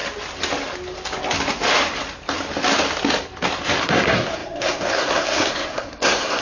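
Plastic packaging and gold metallic tissue paper crinkling and rustling as items are pushed into a basket, in irregular rustles with the loudest about three and a half seconds in.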